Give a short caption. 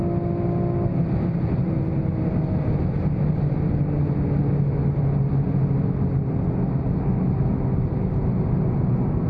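BMW M4 Competition F82's twin-turbo straight-six engine heard from inside the cabin under hard acceleration.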